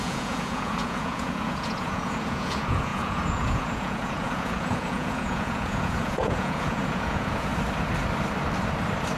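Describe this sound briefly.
Iveco truck engine idling steadily.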